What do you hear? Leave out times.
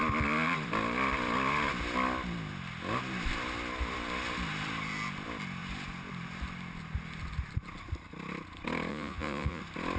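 Motocross bike engine revving up and down as the bike rides a dirt track, heard from the rider's helmet.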